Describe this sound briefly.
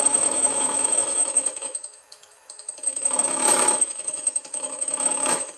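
Milling machine running, its disc gear cutter cutting a tooth into a gear blank held in a dividing head, with a steady high whine over the cutting noise.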